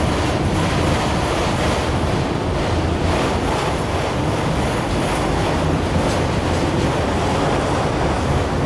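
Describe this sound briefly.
Freight train of autorack cars rolling past, with a steady, loud rolling noise of steel wheels on rail.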